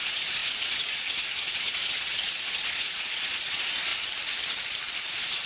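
Audience applauding, loud and steady.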